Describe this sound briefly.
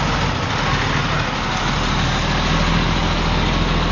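Diesel engine of a semi truck hauling a tanker trailer, running steadily as the truck drives slowly past at close range, with a fire engine's engine following behind.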